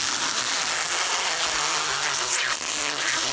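Clear plastic stretch film being pulled off its roll in one long continuous pull, a steady noise that stops suddenly at the end.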